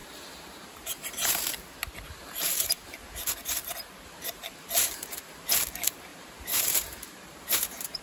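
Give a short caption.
Ferrocerium rod struck repeatedly against the spine of an ESEE CR 2.5 knife.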